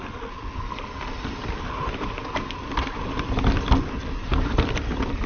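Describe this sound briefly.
Mountain bike riding down rocky singletrack: tyres rolling and knocking over rocks and roots with the bike rattling, many sharp knocks over a steady buzz.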